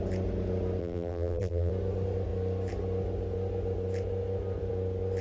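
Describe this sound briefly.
Toyota 1JZ-GTE turbocharged straight-six idling steadily through its newly built exhaust.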